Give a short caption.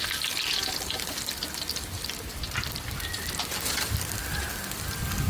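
Salmon fins deep-frying in a wok of hot oil: a steady bubbling sizzle.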